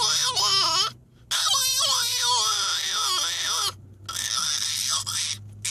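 A French bulldog crying loudly from inside a zipped pet carrier in three long, wavering wails, its protest at being shut in for a car ride.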